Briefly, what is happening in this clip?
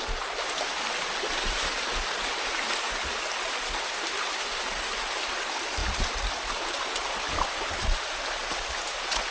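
Shallow rocky stream running.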